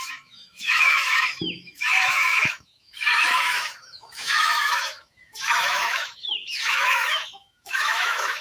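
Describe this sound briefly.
Cow being milked by hand.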